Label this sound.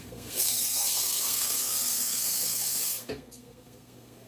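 water tap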